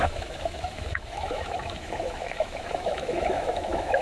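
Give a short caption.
Muffled underwater sound picked up by a submerged camera: a steady water hiss and sloshing, broken by a few sharp knocks.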